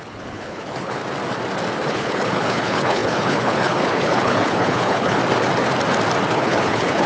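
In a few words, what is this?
rain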